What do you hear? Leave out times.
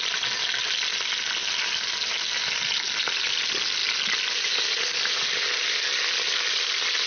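Pork tails sizzling as they brown in hot olive oil in a pressure cooker pot: a steady, loud frying hiss while the pieces are turned.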